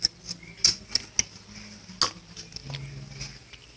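Sounds of eating and handling green apricots: a handful of sharp, crisp clicks and crunches, the loudest about a second in and another a little after two seconds, from biting the hard unripe fruit and reaching into a plastic basket.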